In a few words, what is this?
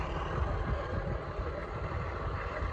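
freight train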